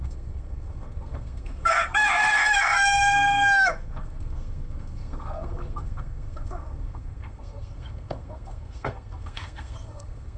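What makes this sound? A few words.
rooster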